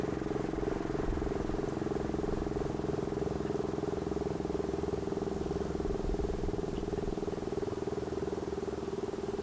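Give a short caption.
Federal Signal STL-10 outdoor warning siren sounding its steady full-alert tone.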